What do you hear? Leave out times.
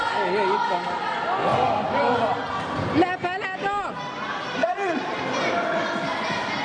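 A handball bouncing on the sports hall floor as the players dribble and pass, among overlapping children's shouts and calls that echo around the hall.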